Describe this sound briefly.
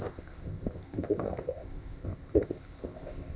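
Small waves lapping and slapping against a plastic fishing kayak's hull in short, irregular knocks, over a steady low rumble of wind on the microphone.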